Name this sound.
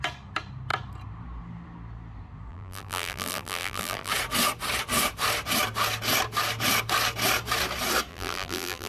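wood chopping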